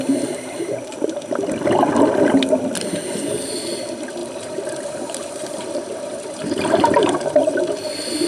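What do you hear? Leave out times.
Scuba regulator breathing heard underwater.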